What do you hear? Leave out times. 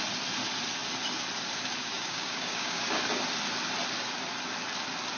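Fish and vegetables sizzling in sauce in a hot cast-iron wok over a gas flame.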